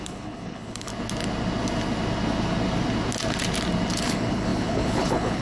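Cellophane-wrapped craft packaging crinkling as it is handled, a few short rustles about three seconds in, over a faint steady hum.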